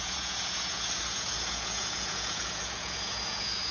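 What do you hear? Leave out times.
Tractor engines driving slowly past.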